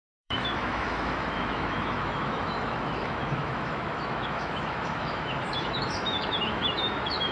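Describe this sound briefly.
Birds chirping over the steady rolling noise of a distant container freight train hauled by a Siemens Taurus electric locomotive as it approaches.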